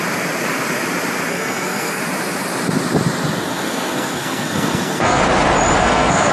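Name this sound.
vehicle engine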